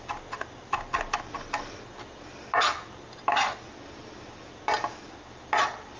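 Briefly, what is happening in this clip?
Santoku knife chopping garlic on a wooden cutting board: irregular quick knocks of the blade on the board, with a few louder strikes among them.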